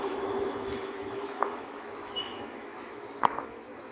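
Two sharp metallic clinks over steady room noise and a faint hum, one about one and a half seconds in and a louder one near the end: small screws and TV wall-mount hardware being handled.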